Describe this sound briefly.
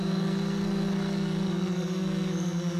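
Multicopter drone's electric motors and propellers humming steadily while it hovers, the pitch wavering slightly up and down as it holds position.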